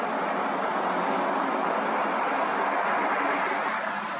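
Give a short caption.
Motor vehicles on a tarmac road.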